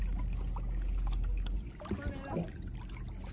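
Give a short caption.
Pool water lapping and sloshing around small floating plastic toy boats.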